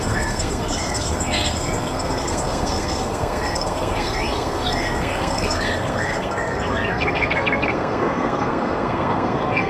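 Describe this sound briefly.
Birds chirping in short rising and falling calls over a steady, noisy outdoor background.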